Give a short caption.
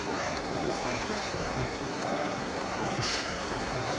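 Steady rush of a shallow river running over riffles and around a wading angler's legs, with a few brief louder splashes.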